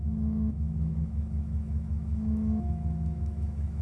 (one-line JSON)
{"title": "Camp Exodus - Balz is playing the tapes at the Camp Exodus", "date": "2009-08-02 17:24:00", "description": "camp exodus is a performative architecture, a temporary laboratory, an informative space station in the format of a garden plot.\norientated on the modular architectures and \"flying buildings\", the camp exodus compasses five stations in which information can be gathered, researched, reflected on and reproduced in an individual way. the camp archive thus serves as a source for utopian ideas, alternative living concepts, visions and dreams.\nBalz Isler (Tapemusician) was invited to experiment with Gordon Müllenbach (Writer).", "latitude": "52.51", "longitude": "13.40", "altitude": "44", "timezone": "Europe/Berlin"}